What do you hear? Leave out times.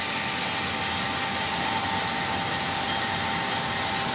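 Bean peeling and splitting machine running steadily.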